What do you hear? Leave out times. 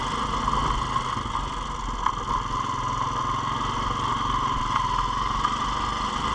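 ATV engine running steadily as the four-wheeler is ridden along a snowy trail.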